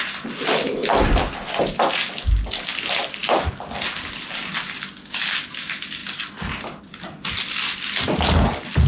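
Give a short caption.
Pomeranian dog playing with a plush toy: irregular rustling and scuffling of the toy and paws, with a few soft thumps.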